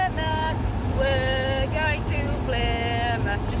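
A female voice singing a wordless tune in held, stepping notes over the steady low rumble of a Mazda Bongo campervan's engine and road noise in the cab.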